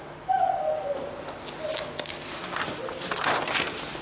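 Bible pages being handled at a lectern: a few light clicks and a brief paper rustle near the end, with several faint short falling hums.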